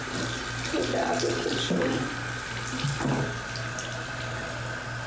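Bathroom tap running steadily into the sink, left on so the water comes through warm.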